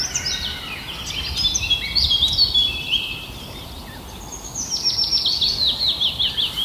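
Songbirds singing, a jumble of quick chirps and trills, then after a short lull a fast run of down-slurred notes. A low rumble of wind on the microphone runs underneath.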